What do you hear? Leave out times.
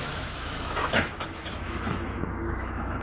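Cabin of a MAZ-107.466 city bus with its diesel running as a steady low rumble.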